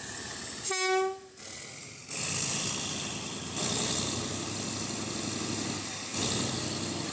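Diesel locomotive horn sounding one short, loud blast about half a second in, followed by the locomotive's engine running and growing louder as it draws alongside.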